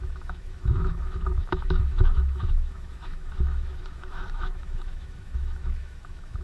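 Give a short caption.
Snowmobile riding a trail, heard from the sled: wind rumbling over the microphone with the engine running steadily underneath.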